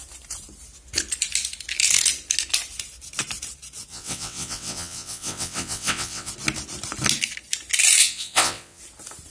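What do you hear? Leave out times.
Hard plastic and a box cutter being handled on a tabletop.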